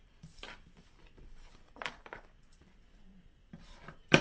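Tarot cards being handled and shuffled, a few short rustles and slides of card stock, then a sharp knock of the deck against the table near the end, the loudest sound.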